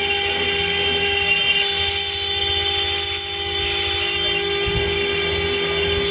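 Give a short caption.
CNC router spindle running with a steady high whine while the bit cuts through aluminum composite panel. A rougher hissing cutting noise rises and falls a few times over the whine.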